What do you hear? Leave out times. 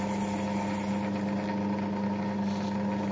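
Centre lathe running steadily under power, its motor and geartrain giving a constant hum with an even pitch.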